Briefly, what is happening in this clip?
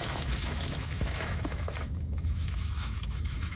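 Soft molded blocks of Bon Ami and cornstarch crushed and crumbled between the fingers, giving dense crackling crunches.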